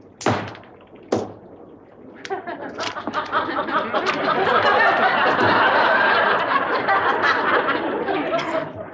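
Two sharp knocks about a second apart, then a studio audience laughing, swelling to a peak midway and dying away near the end.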